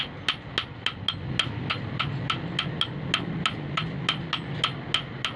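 Hand hammer forging a small hot steel knife blade on an anvil: a steady run of ringing blows, about four a second, with a faint low hum underneath.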